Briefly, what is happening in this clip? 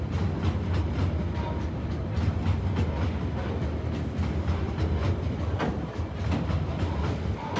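Coal hopper wagons of a freight train rolling past over a level crossing: a steady rumble with wheels clattering and clicking over the rail joints.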